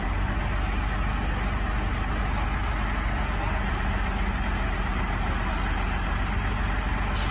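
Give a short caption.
Heavy diesel engine running steadily, a constant low rumble with a faint steady hum.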